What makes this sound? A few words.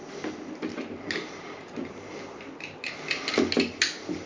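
pliers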